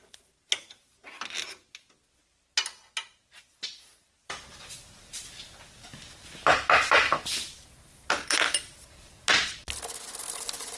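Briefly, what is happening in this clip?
Small steel and brass hand-plane parts (screws, washers, adjuster nut) clinking and being set down on a wooden workbench, with a screwdriver at work.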